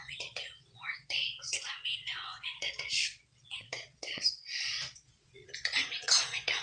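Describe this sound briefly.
A girl whispering in short phrases broken by brief pauses, with a faint steady low hum underneath.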